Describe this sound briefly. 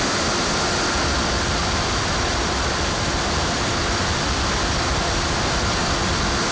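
Electric motor and propeller of a HobbyKing Skyfun model plane, a steady whine heard from its onboard camera over heavy wind rush.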